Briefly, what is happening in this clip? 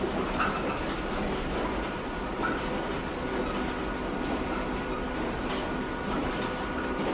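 JR Kyushu 713 series electric multiple unit running along the line, heard from inside the car: a steady wheel-on-rail rumble with clicks over the rail joints and steady humming tones.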